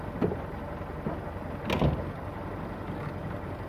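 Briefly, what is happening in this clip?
A car's engine running at low speed as the car creeps forward.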